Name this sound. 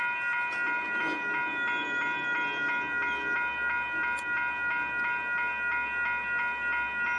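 crossing bell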